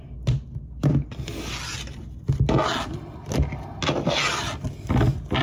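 A deck of tarot cards being shuffled by hand: several rasping passes of cards sliding against each other, broken by a few sharp taps.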